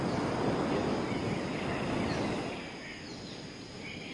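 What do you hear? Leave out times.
Nature ambience.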